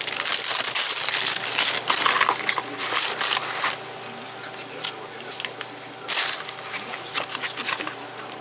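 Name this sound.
handling noise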